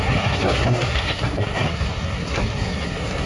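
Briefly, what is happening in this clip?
Backhoe loader's diesel engine running under load.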